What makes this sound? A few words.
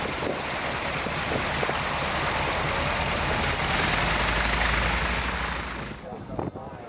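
aircraft engine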